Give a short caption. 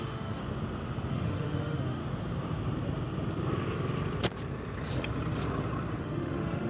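A motorcycle engine running in slow, stop-and-go traffic, under the steady hiss of rain and wet road with other vehicles around.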